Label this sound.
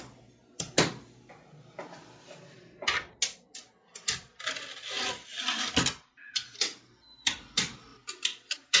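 magnetic balls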